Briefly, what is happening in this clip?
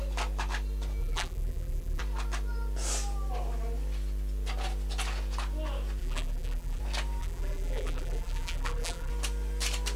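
A steady low hum runs throughout, with scattered faint clicks and a few faint, distant gliding calls now and then.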